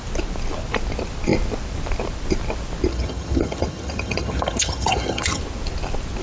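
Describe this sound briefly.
A person chewing a mouthful of gochujang-seasoned dried shredded squid, with scattered sharp wet mouth clicks and smacks.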